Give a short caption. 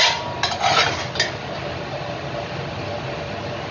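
Spatula scraping and knocking against a stainless steel wok in four short bursts, the metal ringing briefly after the knocks, over a steady low background hum.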